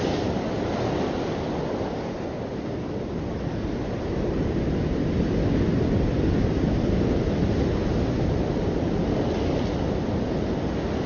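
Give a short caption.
Ocean surf breaking and washing up a sandy, rocky beach.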